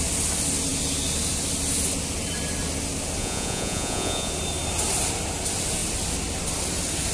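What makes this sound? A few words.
spray gun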